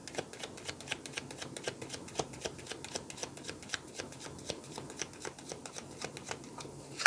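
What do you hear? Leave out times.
A deck of Lenormand cards shuffled by hand.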